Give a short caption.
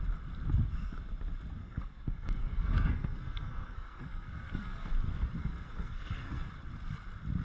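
Shallow river riffles rushing and splashing around a kayak as it is paddled through, with paddle strokes dipping into the water. Wind buffets the microphone in irregular gusts.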